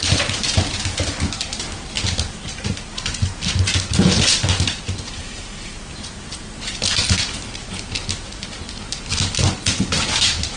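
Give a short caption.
A black Labrador puppy and a Jack Russell terrier play-fighting.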